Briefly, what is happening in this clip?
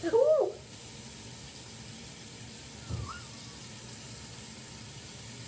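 Bathroom tap running steadily, the water going down an unplugged drain.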